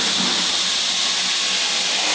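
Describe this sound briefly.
A workpiece pressed against a spinning abrasive wheel on an electric motor: a steady hissing rasp that shifts in tone several times.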